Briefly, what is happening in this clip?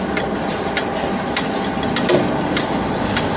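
Jura clock chime with eight brass rod gongs and eight hammers. A few scattered clicks and light knocks come first.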